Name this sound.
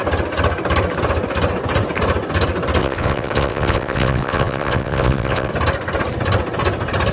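tractor engine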